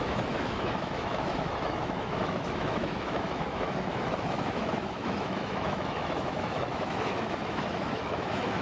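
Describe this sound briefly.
Horn of a WAP-5 electric locomotive blowing two long blasts.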